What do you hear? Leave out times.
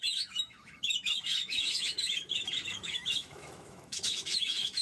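A flock of budgerigars chattering and warbling in bursts of dense, high chirping, with scattered single chirps in between.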